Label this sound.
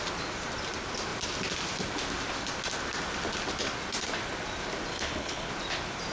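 puppy claws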